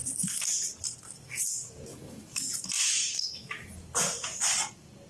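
Blister pack of a coin-cell battery being picked at with a fingernail and peeled open: scattered crinkles and scratches, with two louder hissing rustles about two and a half and four seconds in.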